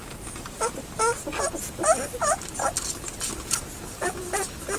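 Eight-day-old puppies squeaking and whimpering while they nurse: a quick run of short, high squeaks that bend up and down, starting about a second in, with faint wet suckling ticks among them.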